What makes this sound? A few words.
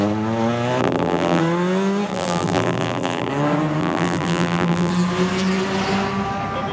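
car engine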